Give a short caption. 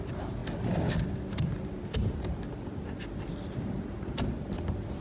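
A few light clicks and taps of a replacement HP laptop battery's plastic casing being handled and set down into the open laptop chassis.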